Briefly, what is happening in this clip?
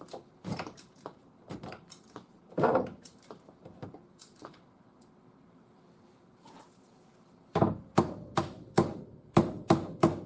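Ball-peen hammer striking the crumpled steel rear body panel of a unibody car to work the damage out.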